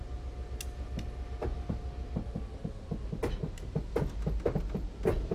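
C&O 1309, a 2-6-6-2 Mallet steam locomotive, rolling slowly while not under steam: a low rumble with its rods and running gear clanking and knocking. The knocks come faster and louder in the second half.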